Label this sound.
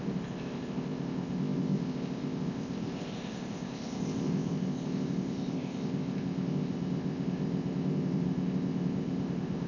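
diesel locomotive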